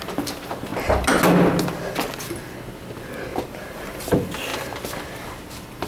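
Heavy school corridor doors being pushed and shut, with one loud bang about one and a half seconds in and a few lighter knocks of door hardware after it.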